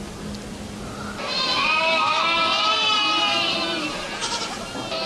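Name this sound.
flock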